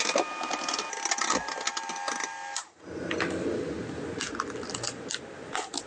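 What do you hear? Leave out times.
Electric hand mixer whipping cream and condensed milk in a glass bowl. Its motor whine rises as it spins up.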